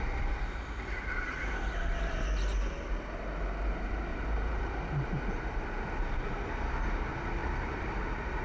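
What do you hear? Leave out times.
Go-kart engines running, their pitch rising and falling again and again as the karts accelerate and slow through the corners, over a steady low rumble.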